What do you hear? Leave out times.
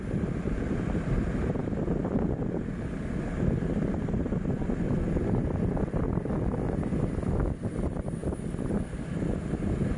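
Steady wind rumble on the microphone over the running noise of a moving vehicle.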